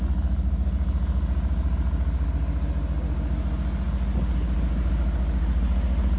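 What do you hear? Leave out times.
Mercedes-AMG GT R's twin-turbo V8 idling steadily and low-pitched as the car creeps out of its parking spot at walking pace, without revving.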